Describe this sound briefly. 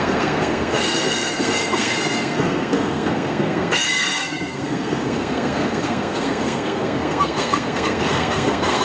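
Empty autorack cars of a freight train rolling past on a curve: a steady rumble and clatter of steel wheels on the rails.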